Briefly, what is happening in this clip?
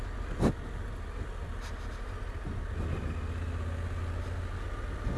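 Yamaha Ténéré 700's parallel-twin engine running at low revs as the motorcycle rolls along a dirt track.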